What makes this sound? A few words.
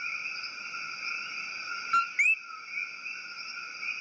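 frog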